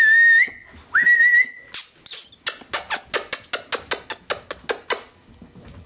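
Two long, steady whistled notes in quick succession, then a fast run of crisp crunches, about four a second, as an English setter puppy chews dry kibble from a metal pan. The crunching fades out about five seconds in.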